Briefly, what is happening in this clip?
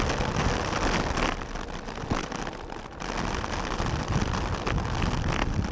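Loud, steady wind buffeting the camera's microphone on a bicycle descending at speed.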